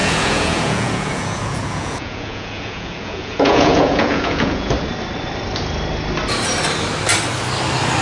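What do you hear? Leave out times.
Loose chillies, garlic cloves, shallots and small green tomatoes tumbling onto a cutting board.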